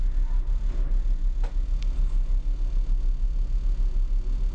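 A steady, loud low rumble with a hum, a motor or machine running in the background, with a faint click or two about two seconds in.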